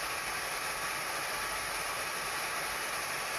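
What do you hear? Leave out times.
Gas burner flame hissing steadily under a ring stand, heating magnesium sulfate hydrate to drive off its water of hydration.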